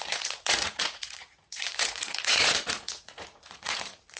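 Crinkling and rustling of packaging being handled, in irregular bursts with short pauses, the loudest about halfway through.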